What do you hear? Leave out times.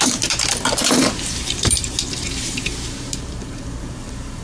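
Irregular plastic clicks, snaps and light scraping as the shell of a Razer Orochi V2 mouse is pried apart with a scalpel and its clips release.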